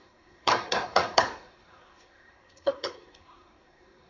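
Metal ladle clinking against a steel cooking pan while stirring gravy: a quick run of four clinks just under a second in, then two more about three seconds in.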